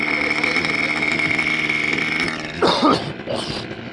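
A small model-airplane engine running steadily on the ground with a high whine. Its sound drops about two and a half seconds in, and a short loud vocal sound, like a cough or shout, comes at the same time.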